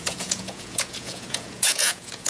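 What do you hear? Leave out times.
Plastic zip ties being pulled tight around bicycle wiring: short ratcheting rasps and clicks at irregular intervals.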